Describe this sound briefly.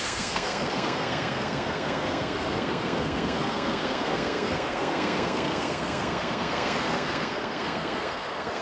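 Steady rushing and splashing of whitewater rapids around a kayak, heard close up from an action camera.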